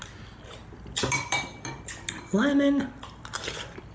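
Metal spoon clinking against a ceramic soup bowl, in a few sharp ringing clinks about a second in and again near the end.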